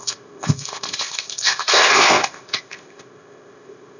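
Foil wrapper of a Panini Prizm football card pack crinkling as it is handled and torn open. The longest, loudest crackle comes a little before the middle, and it goes quiet after about three seconds.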